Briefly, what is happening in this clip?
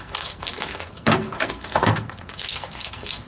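Baseball card pack wrappers crinkling and trading cards being handled and shuffled, in short irregular rustles.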